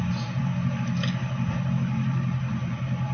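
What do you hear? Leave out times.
A steady low hum.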